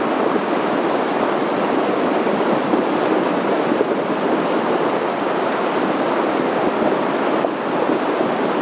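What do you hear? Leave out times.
A stream rushing steadily: an even, unbroken wash of water noise, with a few faint clicks.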